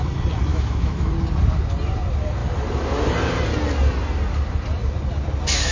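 Vehicle engines idling as a steady low rumble, with indistinct voices in the background. Just before the end a sudden loud hiss sets in.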